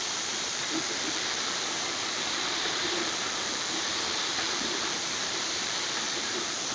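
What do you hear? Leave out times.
Whole scotch bonnet peppers frying in hot oil in a large metal pot, a loud steady sizzling hiss.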